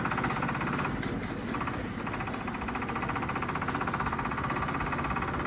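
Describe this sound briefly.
Shifeng mini-tractor's diesel engine running while the tractor drives along, a fast, even clatter of firing strokes that grows somewhat louder as it picks up speed.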